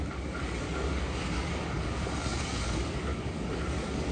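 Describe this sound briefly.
Istobal M12+ rollover car wash in its shampoo wash: rotating brushes working over the car with water spraying.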